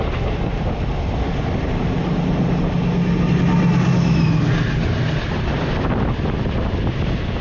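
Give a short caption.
A WDG6G diesel freight locomotive passing close by on the next track.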